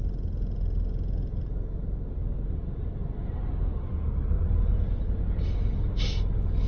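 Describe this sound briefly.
Low steady rumble of a stationary car idling, heard from inside its cabin.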